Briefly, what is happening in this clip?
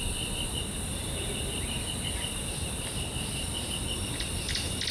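Tropical forest ambience: a steady high insect drone with a fast pulsing insect trill underneath.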